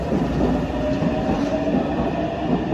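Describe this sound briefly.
Meitetsu electric train pulling along an underground platform: a steady rumble of wheels and running gear under a traction-motor whine that rises slowly in pitch as the train speeds up, with occasional clacks from the wheels over rail joints. The sound grows louder throughout.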